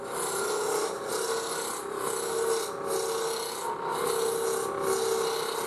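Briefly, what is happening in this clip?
Spindle roughing gouge cutting a wood spindle spinning on a lathe: a continuous scraping, shaving noise over the lathe's steady hum, with brief dips as the tool is moved along the rest.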